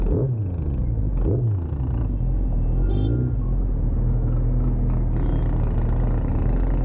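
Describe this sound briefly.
Suzuki Hayabusa's inline-four engine running at low revs in traffic.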